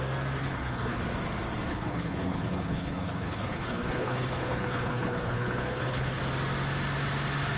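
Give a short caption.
1979 Scorpion Whip TKX 440 snowmobile's Cuyuna 440 two-stroke engine running under way, loud and steady.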